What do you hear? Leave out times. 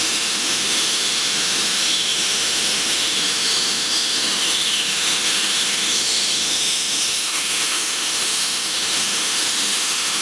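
Belt grinder running, its abrasive belt grinding a forged steel hook held in tongs against the platen.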